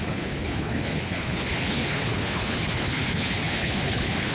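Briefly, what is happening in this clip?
Steady wind buffeting the microphone over the wash of surf from the sea.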